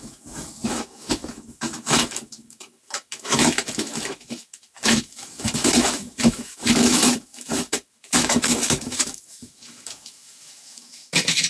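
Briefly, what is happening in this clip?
A large cardboard shipping box being handled and opened: irregular bursts of rustling, scraping and knocks, with short pauses between them.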